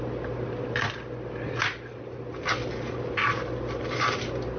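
Two sharp knocks of a chef's knife against a plastic cutting board while chopping cabbage, then a few short rustles of chopped cabbage pieces being handled on the board, over a low steady hum.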